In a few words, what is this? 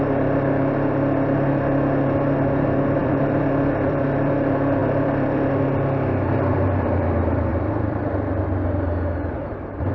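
motorcycle engine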